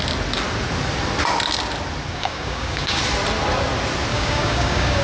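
Steady low background rumble, with three sharp clicks about one and a half, two and a half and three seconds in.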